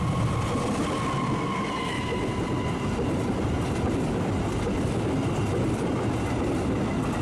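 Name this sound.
freight train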